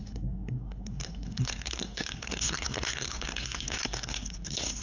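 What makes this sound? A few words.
trading cards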